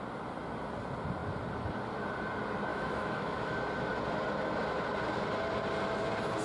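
Class 66 diesel-electric freight locomotive, with its EMD two-stroke V12 engine, approaching with a container train; the engine and wheel noise grow steadily louder as it nears.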